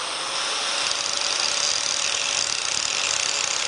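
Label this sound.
angle grinder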